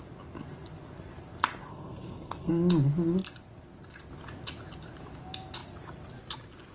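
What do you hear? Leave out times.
Close-up eating of boiled crawfish: scattered sharp cracks and clicks as the shells are broken and peeled by hand, with chewing.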